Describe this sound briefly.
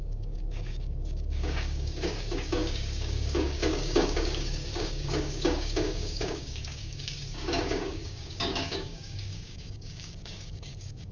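Spatula scraping and stirring in a wok over a gas flame while an egg omelette fries in oil, burnt on the underside. The strokes come in runs.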